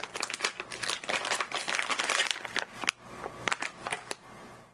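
Crinkly packaging of a foam microphone windscreen being handled and crumpled: an uneven run of sharp crackles that cuts off suddenly near the end.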